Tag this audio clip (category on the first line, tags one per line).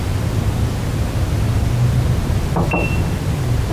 Soundscapes > Other
automobile
car
CarEngine
drive
engine
motor
vehicle